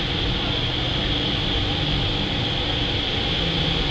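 Steady background drone: a constant high-pitched hiss over a low rumble, unchanging, with no distinct events.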